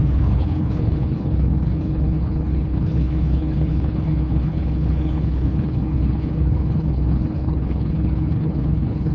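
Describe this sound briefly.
Scania bus's engine and drivetrain running while the bus is under way, heard inside the passenger cabin as a steady low drone with a held hum.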